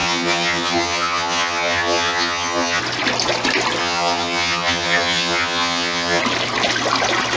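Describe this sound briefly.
Water sloshing and splashing as hands work in a bucket to catch a koi and move it into a tote of water, over a steady trickling hiss and a faint low hum.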